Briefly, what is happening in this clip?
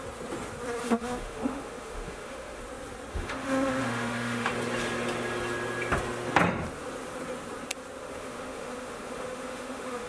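Honey bees from an exposed colony buzzing, with a few sharp knocks from the removal work.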